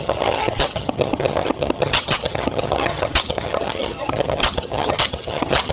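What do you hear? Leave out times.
Pistol fired in fast strings of shots at a practical-shooting stage, many shots close together.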